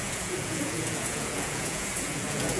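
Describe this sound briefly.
A steady hiss of even background noise, with faint low voices murmuring in the room.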